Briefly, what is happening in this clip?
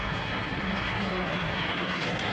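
A couple of sharp clicks.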